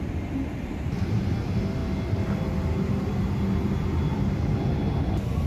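Steady low rumble and air rush of an airliner cabin's ventilation during boarding.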